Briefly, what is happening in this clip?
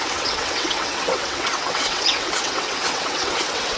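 Steady trickle of running water, with a few short bird chirps over it.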